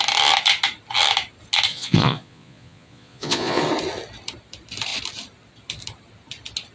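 Light clicks, taps and rustles of small painted wooden craft blocks and a hot glue gun being handled, in short bursts with pauses between. A louder stretch of rustling comes about three seconds in.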